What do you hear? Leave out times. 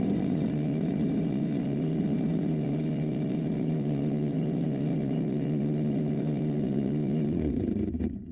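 Radio-controlled Zlin Z50 model plane's .46-size engine running at a low taxi throttle, with a couple of short blips.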